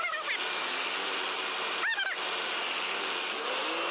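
Freightliner semi truck's diesel engine running steadily, with two short high yelps over it, one at the start and one about two seconds in.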